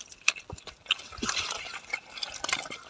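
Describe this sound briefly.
Wet mud squelching and clicking under gloved hands digging through it. The sounds are faint and scattered, with a few louder clusters.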